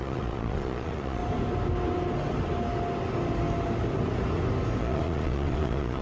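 R142A subway car running on elevated track, heard from inside the car: a steady rumble of wheels on rail that grows slightly louder. A faint high whine rides over it in the first half.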